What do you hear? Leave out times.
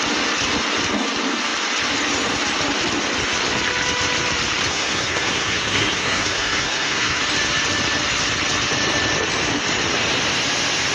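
Floodwater rushing: a steady, even rushing noise with no break.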